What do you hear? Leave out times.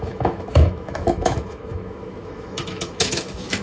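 Hands opening and handling a clear plastic supermarket sushi box.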